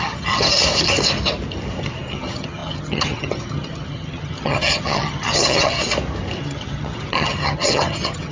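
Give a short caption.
Close-up eating sounds: spicy noodles and wontons slurped in repeated short noisy bursts, with chewing between.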